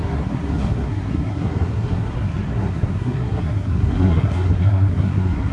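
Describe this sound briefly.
Seibu 40000 series electric train running, heard from inside the car: a steady rumble of wheels on rail and running gear.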